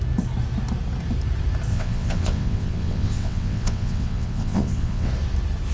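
Scattered plastic clicks and taps as the floating cable's plug is fitted into the MRT 5000 robotic pool cleaner's power supply box, the loudest click about four and a half seconds in, over a steady low rumble.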